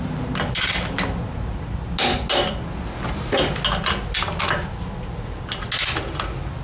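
Sharp metallic clicks and clinks of a socket and torque wrench on the water pump bolts of a Chevy 350 small-block, with short runs of quick ratchet clicks, as the bolts are tightened to 30 foot-pounds.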